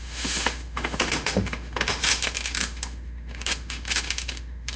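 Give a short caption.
Spoon and wooden spatula scraping and tapping against a mixing bowl while thick cookie dough is stirred and scooped, in quick irregular clicks and scrapes.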